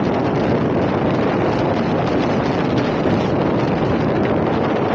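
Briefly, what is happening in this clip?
Heavy, steady wind buffeting on the microphone of a camera carried on a moving motor scooter. No engine note stands out above it.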